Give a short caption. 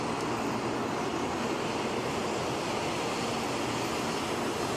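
High-speed electric train running past along a station platform: a steady rush of air and wheel-on-rail noise.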